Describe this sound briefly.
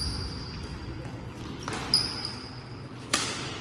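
Badminton rackets striking a shuttlecock in a fast doubles rally: about six sharp hits, each with a brief high-pitched ring from the strings.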